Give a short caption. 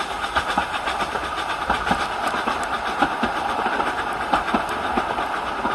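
A narrow-gauge Isle of Man Steam Railway carriage running along the line, heard from inside: a steady rumble and rattle of the carriage over the track.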